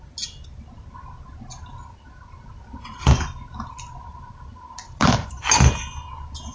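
Brush-cutter cylinder and a tube of sealant being handled on a workbench. Three sharp knocks, one about three seconds in and two close together a little past five seconds, with a few small clicks between.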